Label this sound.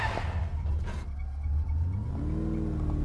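police siren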